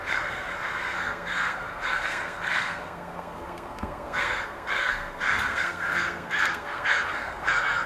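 A large flock of crows cawing, many short overlapping caws several a second, with a lull of about a second midway before the cawing picks up again, louder.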